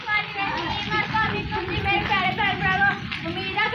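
Several children's high-pitched voices calling and chattering over one another as they play.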